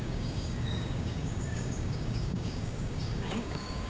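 Outdoor ambience: a steady low rumble with scattered short, high bird chirps. About three and a half seconds in, the background noise suddenly gets louder.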